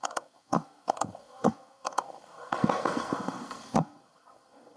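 Sharp pops of a CCM J6 pump paintball marker firing, roughly one a second, with lighter clicks between the pops; the loudest pop comes near the end, after a short rustle.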